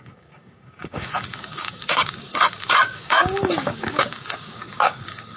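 Metal spoon stirring and scraping grated coconut dry-roasting in a pan, with sharp clinks of spoon against the pan, starting about half a second in.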